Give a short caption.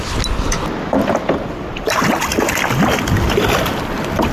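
Water splashing and sloshing around a small boat, with irregular knocks and clicks, as a hooked Australian salmon is played and brought in.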